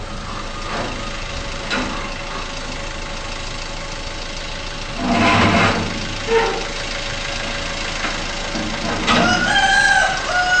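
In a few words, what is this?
rooster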